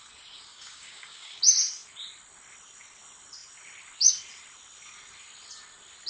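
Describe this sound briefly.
Forest ambience.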